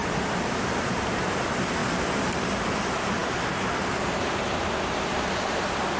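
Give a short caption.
Ocean surf washing over the rocks at the foot of a sea cliff, a steady even rush of water.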